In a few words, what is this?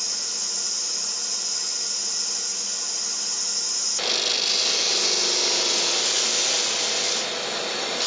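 band saw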